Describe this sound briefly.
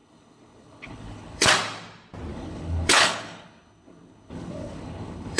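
Four shots from a Norica Dark Bull bullpup PCP air rifle in 6.35 mm (.25) calibre.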